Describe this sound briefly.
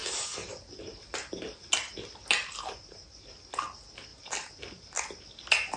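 Close-miked eating: biting and chewing fried chicken.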